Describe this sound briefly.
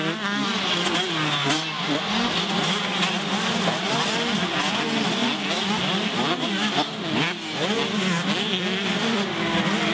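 A pack of two-stroke motocross bikes racing, many engines at high revs at once.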